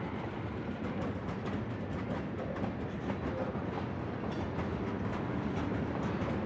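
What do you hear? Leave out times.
Covered hopper cars of a freight train rolling past at close range: a steady rumble of steel wheels on rail, with clicks as the wheels cross rail joints.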